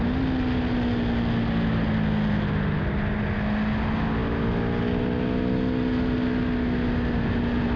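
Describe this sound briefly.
Aprilia Tuono V4 1100 Factory's V4 engine pulling steadily at cruising revs, under a steady rushing noise.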